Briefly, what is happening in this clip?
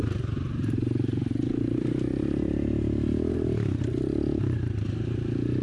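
Apollo RFZ 125cc pit bike's single-cylinder four-stroke engine running under way, its pitch rising and falling over and over as the throttle is opened and closed.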